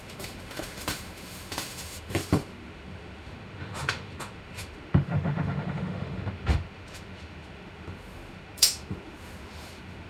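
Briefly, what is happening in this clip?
Scattered light taps and clicks of a sealed cardboard trading-card box being handled on a table.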